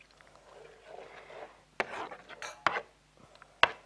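Cooking utensil clinking against a frying pan while stirring a tomato sauce: a soft scraping stir, then three sharp clinks in the second half.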